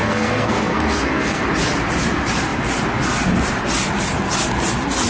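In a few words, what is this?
paintbrush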